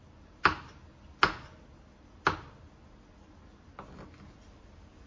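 Kitchen knife chopping a yellow bell pepper on a wooden cutting board: three sharp knocks of the blade on the board about a second apart, then a few fainter ones near the end.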